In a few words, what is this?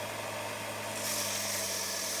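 belt sander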